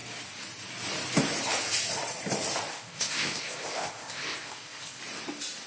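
Solid-fuel fire burning in a pyrolysis stove: a steady rushing noise with irregular sharp crackles.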